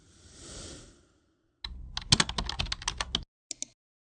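A soft whoosh swells and fades, then a computer keyboard types rapidly for about a second and a half, followed by two quick clicks like a mouse button.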